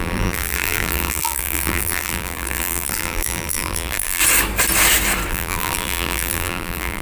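Light kitchen handling sounds: scattered clinks from a glass oil bottle and a steel strainer, with wet pumpkin leaves rustling as they are oiled and moved, the loudest clinks about four seconds in.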